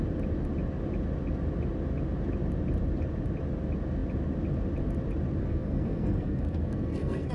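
Steady road and engine rumble heard inside a moving car, with a row of faint, regular high ticks about five a second.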